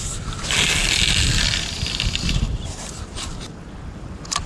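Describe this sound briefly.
Wind rumbling on the microphone.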